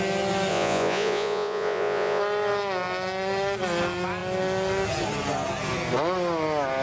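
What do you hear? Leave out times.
Tuned two-stroke underbone racing motorcycle engine running at high revs.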